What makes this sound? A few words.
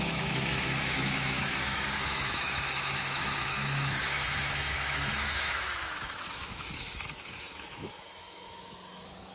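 rotary polisher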